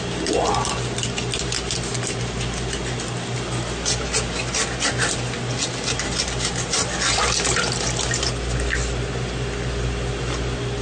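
Knife work on a wet fish on a plastic cutting board as it is filleted and sliced for sashimi: scattered short clicks, taps and wet scrapes. A steady low hum runs underneath.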